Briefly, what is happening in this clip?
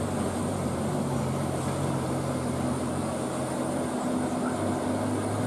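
Hino 500 FM heavy truck's diesel engine running steadily as the loaded truck comes down a steep grade, with a thin high whistle wavering slightly in pitch over the engine sound.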